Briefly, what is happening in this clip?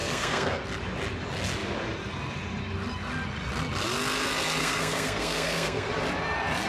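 Grave Digger monster truck's engine revving hard, its pitch repeatedly rising and falling as the truck drives the arena and launches off a jump.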